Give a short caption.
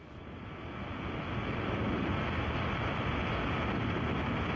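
Steady rushing roar of a Soyuz rocket's first-stage engines, its four strap-on boosters and core engine burning in flight.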